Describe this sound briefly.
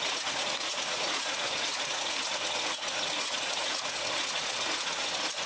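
Automatic incense-stick making machine running continuously: an even mechanical clatter of many small rapid clicks from its feed and coating mechanism.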